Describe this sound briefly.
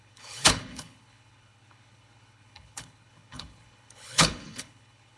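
Nail gun tacking wooden stop blocks onto a dresser's drawer runners.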